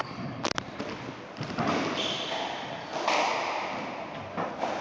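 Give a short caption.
Squash rally.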